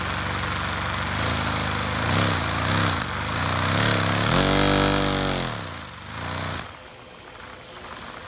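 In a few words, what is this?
vacuum cleaner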